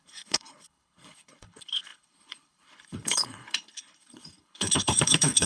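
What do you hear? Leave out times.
Steel drill press parts clinking, knocking and scraping as they are handled and set down on a wooden bench: the coiled quill return spring, its housing and the spindle.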